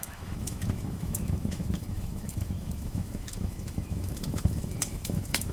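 Wood fire burning in a stove, crackling and popping over a low steady rumble.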